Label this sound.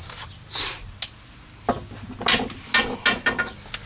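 hammer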